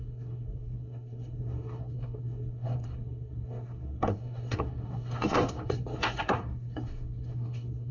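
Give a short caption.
Pruning shears snipping through plastic flower pots, the plastic squeaking, creaking and snapping in scattered clicks.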